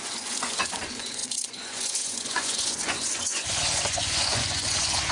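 Barley groats pouring into a stainless steel bowl, a dense hiss of grains rattling and pattering on the metal. About three and a half seconds in, it changes to water running from a tap into the bowl as the grain is rinsed by hand.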